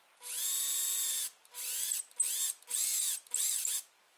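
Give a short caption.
Electric drill boring a counterbore into plywood through a depth-stop jig.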